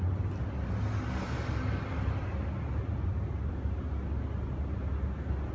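Steady low background rumble, with a short click about half a second in and a soft swish from about one to two and a half seconds in.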